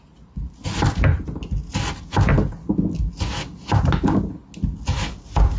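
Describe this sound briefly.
Chef's knife chopping raw Korean radish into cubes, each cut ending in a knock on a wooden cutting board: about ten chops, unevenly spaced.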